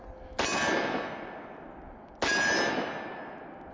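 Taurus 605 five-shot snub-nose revolver firing .357 Magnum, two shots a little under two seconds apart. Each sharp report dies away over more than a second.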